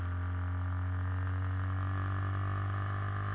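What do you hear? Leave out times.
Formula Vee's air-cooled Volkswagen flat-four engine running hard at steady high revs, heard from on board the car.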